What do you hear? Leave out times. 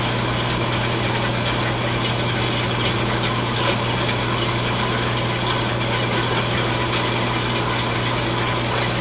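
Aquarium filtration running: a steady wash of moving water over a low, steady hum.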